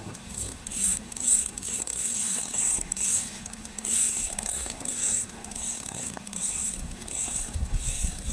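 Fishing reel ratcheting in irregular spurts while a large sturgeon is played on the line.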